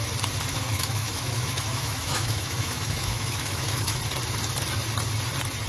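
A steady low mechanical hum under a faint hiss of eel pieces frying in a wok, with a few light clicks.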